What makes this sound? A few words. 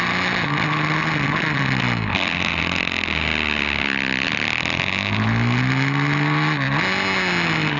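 motorcycle engine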